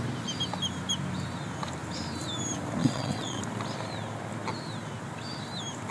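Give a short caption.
Limpkin chicks peeping.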